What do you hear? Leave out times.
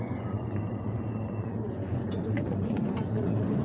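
Steady low rumble of a moving vehicle heard from inside, with scattered clicks and rattles.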